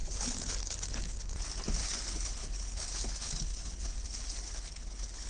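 Foil-faced insulation sheet crinkling and rustling as it is handled, a dense crackle that stops near the end.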